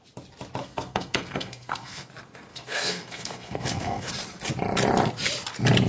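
A pug's quick, noisy breathing and snuffling close to the microphone, starting just after a click and growing louder.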